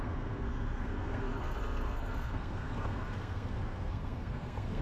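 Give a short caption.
Wind buffeting a bicycle-mounted action camera's microphone while riding through city traffic.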